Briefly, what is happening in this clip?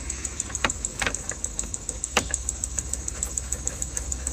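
Light, irregular clicks and ticks of a small trim-panel screw being turned in by hand against the plastic dash side panel, over a low steady hum.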